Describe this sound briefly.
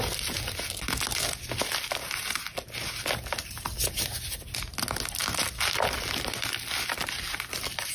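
Hands breaking and crushing blocks of blue-dyed gym chalk: an irregular run of crumbly crunches and cracks, with a few louder snaps.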